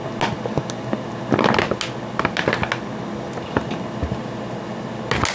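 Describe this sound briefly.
Plastic snack bag crinkling as it is handled and turned over.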